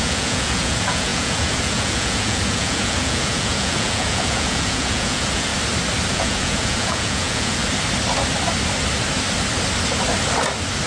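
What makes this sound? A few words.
stream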